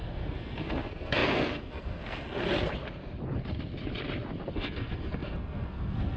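Wind buffeting an action camera's microphone as a snowboarder rides fast downhill through snow, a steady low rumble, with the board hissing through the snow in louder bursts on turns, about one and a half seconds in and again near three seconds.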